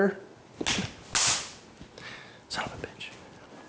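A short click, then about half a second later a loud sharp crack that fades out over about half a second.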